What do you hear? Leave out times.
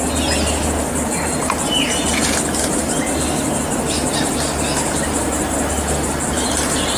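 Outdoor background of many short, high chirps scattered throughout, over a faint low steady hum, with a couple of single clicks.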